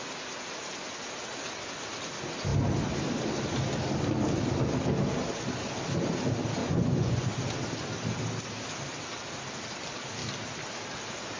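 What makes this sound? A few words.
thunderstorm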